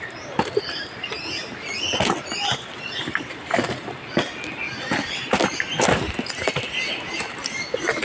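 Footsteps on dry leaf litter and twigs, an irregular run of crunches and snaps with a sharp crack about two seconds in, over faint high chirping from the forest.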